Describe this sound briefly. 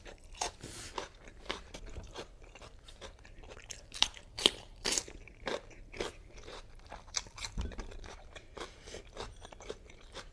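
Close-miked eating: a person chewing pork rib adobo and fresh cucumber slices, with irregular crisp crunches and wet mouth clicks.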